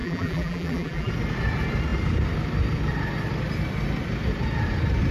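Low, steady rumble of Mercedes-Benz E-Class limousines moving slowly past in procession: engines and tyres at a crawl.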